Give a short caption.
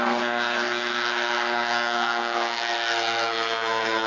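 Rotax 912 four-cylinder engine and pusher propeller of an MSquared Breese ultralight running at takeoff power as it lifts off and climbs past overhead.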